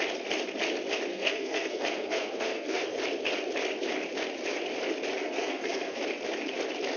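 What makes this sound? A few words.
applause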